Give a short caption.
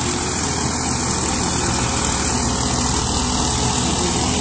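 Tractor-powered wheat thresher running steadily. The tractor's diesel engine turns the threshing drum and belts through the PTO, giving an even engine hum under a constant hiss.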